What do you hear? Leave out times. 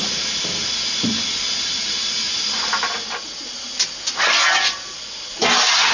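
Steady hiss of steam in the cab of a steam locomotive.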